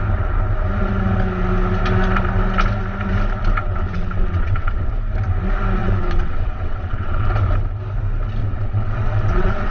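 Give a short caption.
Peugeot 106 1600 rally car's four-cylinder engine, heard from inside the cabin, driven hard on a tarmac stage: the engine pitch climbs and drops again and again through gear changes, over constant road and tyre noise with scattered clicks and knocks.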